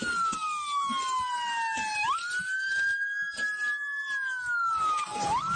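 Police siren wailing: a high tone holds, slides slowly down over a second or two, then snaps quickly back up, twice.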